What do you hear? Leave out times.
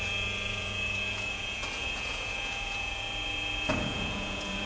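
Roof-sheet crimping machine running with a steady motor hum and a high whine.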